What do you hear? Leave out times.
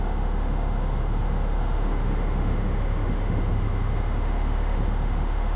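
Refuse truck's engine idling steadily.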